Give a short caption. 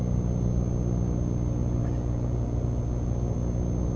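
A steady low hum with a constant high-pitched whine above it, unchanging throughout.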